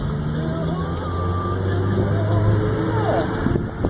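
A motor vehicle's engine running close by, a steady low hum that cuts out shortly before the end.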